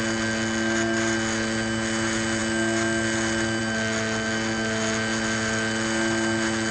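Electric motor and propeller of an FPV model airplane running steadily under power, a hum with several held tones, all sliding down in pitch near the end as the throttle is eased back.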